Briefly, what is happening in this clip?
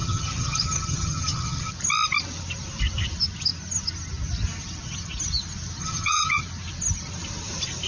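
Pheasant-tailed jacana calling.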